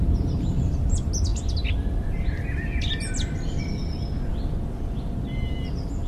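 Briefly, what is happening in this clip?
Many songbirds chirping and singing over a low rumble and a faint steady tone.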